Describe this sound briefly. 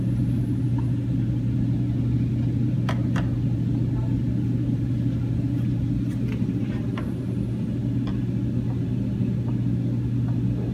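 Light, scattered clicks and knocks of plastic toy kitchen bowls and pieces being handled, over a steady low hum.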